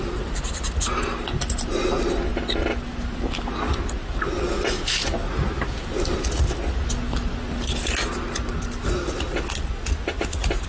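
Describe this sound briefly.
400-grit sandpaper on a sanding block rubbed back and forth over a small plastic model-kit part, a dry scratching in many short, repeated strokes.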